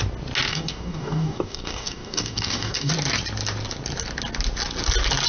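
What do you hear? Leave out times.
Hands handling a trading card in a plastic sleeve.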